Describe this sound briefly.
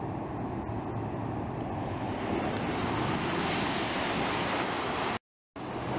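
Flash-flood water rushing and churning through a concrete arroyo channel, a steady loud noise.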